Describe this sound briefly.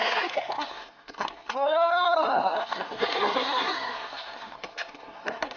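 Water splashing loudly in a swimming pool several times as people plunge or are pushed in.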